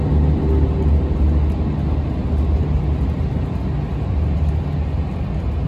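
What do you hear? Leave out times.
Diesel freight locomotives running as the train approaches: a steady low rumble.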